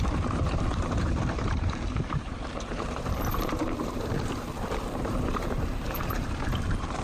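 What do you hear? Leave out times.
Mountain bike ridden fast over a rough dirt and gravel trail: wind buffeting the camera microphone over tyre noise and a constant clatter of small knocks and rattles from the bike on the rough ground.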